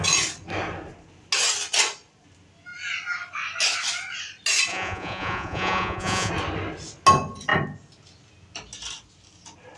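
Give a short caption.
Steel trowel scraping and spreading wet cement mortar across the back of a ceramic wall tile in a series of short strokes.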